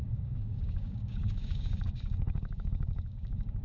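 Steady low rumble of a car driving at speed on a paved highway, heard from inside the cabin: tyre and engine noise.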